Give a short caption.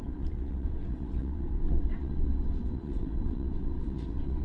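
Stadler Variobahn light-rail tram running along the track, heard from inside near the driver's cab: a steady low rumble of wheels and running gear, with a faint high steady whine and a few light clicks.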